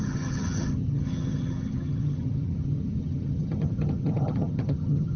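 Steady low engine hum inside the cab of a Fiat Ducato van, with two short hisses in the first two seconds.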